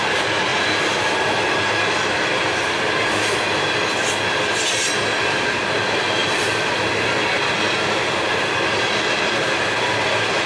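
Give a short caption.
Freight train's cars rolling along the rails with a steady rumbling noise, with a few brief high-pitched squeals from the wheels.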